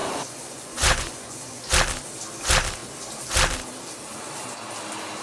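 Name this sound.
thud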